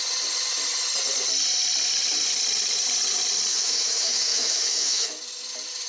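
Small cutting disc of a homemade electric pruning machine grinding into a branch from underneath: a loud steady hiss over the steady whine of the spinning drive. About five seconds in, the hiss stops and the disc spins on free with only the whine left.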